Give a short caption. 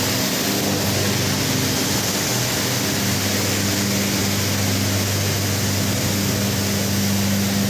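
Loud, steady din of heavy industrial machinery running in a factory hall: a constant low hum under a dense wash of mechanical noise, with no breaks.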